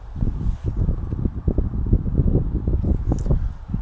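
Low, irregular rumbling and rustling noise on a clip-on microphone, starting a moment in and running unevenly throughout.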